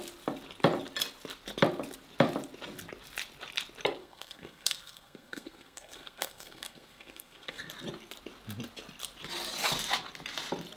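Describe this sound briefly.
Eating and table-handling sounds: chewing, with scattered clicks and knocks of a plate, a fork and an instant-noodle cup being moved and stirred.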